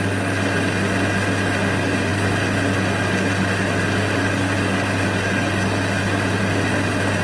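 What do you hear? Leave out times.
Eudora Supernova 1002 front-loading washing machine tumbling a wet load of laundry in its wash cycle: the motor and turning drum run steadily with a low hum.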